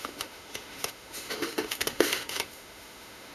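Light handling noise from hands working on a small wooden model shed: scattered short clicks, taps and rustles, dying down near the end.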